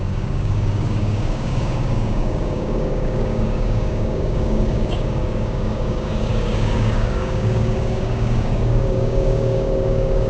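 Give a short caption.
Truck engine heard from inside the cab while driving, a deep steady drone with road noise.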